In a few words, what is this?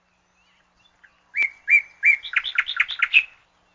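bird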